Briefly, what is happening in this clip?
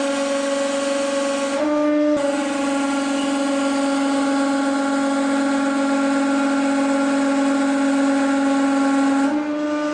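A 150-ton hydraulic press's pump and motor run under load as the ram slowly crushes a brass cylinder, making a steady humming whine.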